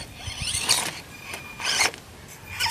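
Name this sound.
RC car motor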